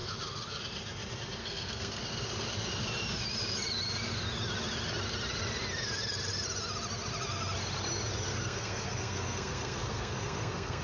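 Electric motors and gear drivetrains of 1:10 scale RC crawler trucks whining as they climb, the pitch wavering up and down with the throttle, over a steady low rumble.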